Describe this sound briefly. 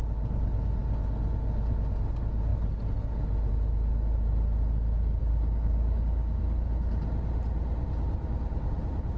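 Isuzu Gala III coach's 12PE1 V12 diesel engine running under way.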